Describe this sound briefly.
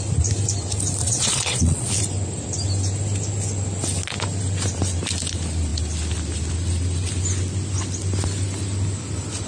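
Scattered crunches and clicks of footsteps on loose gravel and pebbles.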